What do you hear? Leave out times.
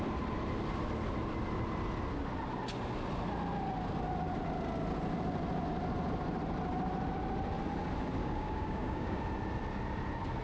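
Racing kart engine running at high revs, its pitch climbing and dipping as the kart brakes and accelerates through the lap.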